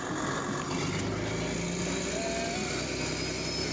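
Ferry boat's engine running steadily under way, with a thin high whine slowly rising in pitch.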